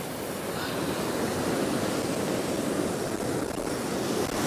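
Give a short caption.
Small sea swell washing steadily over shore rocks, a continuous surging wash that slowly builds.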